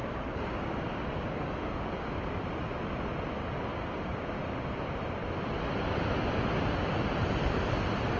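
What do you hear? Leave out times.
Rjukanfossen, a large waterfall running at full flow, gives a steady, even rush of falling water.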